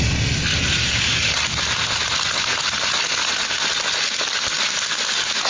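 Battery-powered toy train locomotives running on plastic track, a fast, even rattle of motors, gears and wheels. It starts about one and a half seconds in and stops just before the end.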